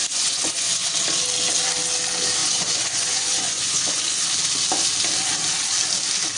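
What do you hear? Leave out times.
Cubed potato, pumpkin, carrot and beans sizzling steadily in hot oil in a nonstick kadai while being stirred and tossed, with occasional light knocks.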